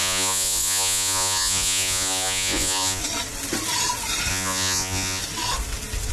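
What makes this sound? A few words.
frying food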